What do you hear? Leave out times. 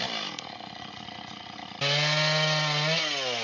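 Stihl 070 two-stroke chainsaw revved up and down again and again while cutting through mahogany limbs.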